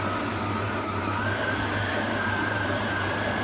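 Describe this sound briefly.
Stand mixer's motor running steadily with a held whine as its dough hook kneads bread dough in a steel bowl.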